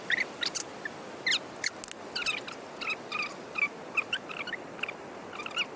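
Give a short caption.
Rapid, irregular high-pitched chirping and peeping of small birds, many short calls in quick succession over a light background hiss.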